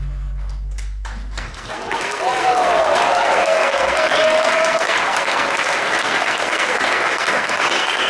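A low held chord from the band fades out over the first couple of seconds. Then the concert audience breaks into applause, with voices cheering in it and a high whistle near the end.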